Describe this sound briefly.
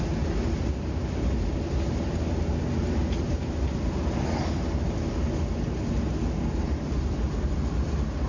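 Cabin noise of a VW T4 Transporter van on the move: a steady low engine drone and road noise, with a few short rattles standing out.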